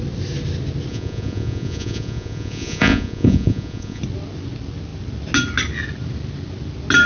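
Kitchenware being handled on a counter: five sharp clinks and knocks, coming as two, then a close pair, then a last one near the end that rings briefly like glass or china.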